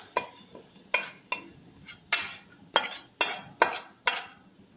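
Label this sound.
spoon and pan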